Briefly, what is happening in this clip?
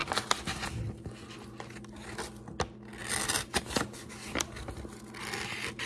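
Broadhead blade stropped backwards across a sheet of paper: irregular scraping and rustling of paper.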